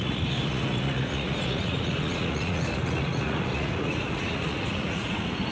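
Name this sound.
ambient noise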